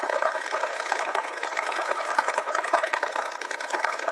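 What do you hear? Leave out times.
Many paintball markers firing fast at once at the breakout of a point: a dense, continuous rattle of shots.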